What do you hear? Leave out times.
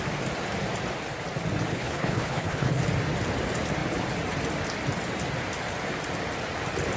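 Steady rain with low rolls of thunder rumbling in several times.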